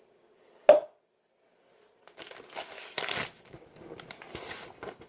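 A single sharp click about half a second in, then plastic food packaging crinkling and rustling as it is handled.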